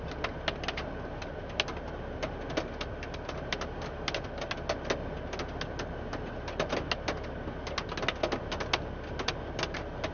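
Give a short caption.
Scattered large raindrops tapping irregularly on a vehicle's windshield and roof, heard from inside the vehicle, over a steady low rumble.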